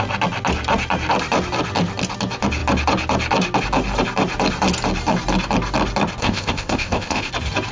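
Tip of a thin styrene plastic tube rubbed on sandpaper in quick, rhythmic back-and-forth strokes, a steady scratchy rasping as the end is sanded into a rounded tip.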